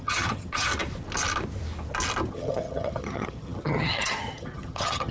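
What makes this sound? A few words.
ratchet wrench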